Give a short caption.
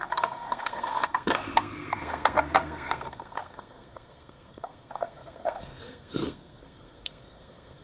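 Small plastic clicks and rattles from a toy ambulance being handled and its rear hatch opened.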